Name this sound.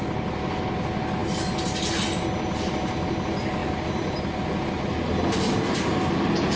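bus engine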